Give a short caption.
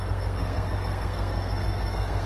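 EMD SD40-2 diesel locomotive with a 16-cylinder two-stroke engine throttling up as it starts a freight train moving.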